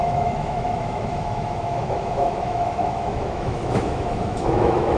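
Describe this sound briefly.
Siemens C651 metro train heard from inside the car, running on the track with a steady rumble and its motor whine slowly falling in pitch as it slows.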